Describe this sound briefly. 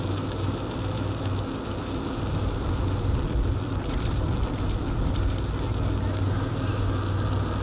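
Wind buffeting a handlebar-mounted GoPro's microphone while riding an electric bike along a paved promenade, over a steady low hum and rumble from the bike.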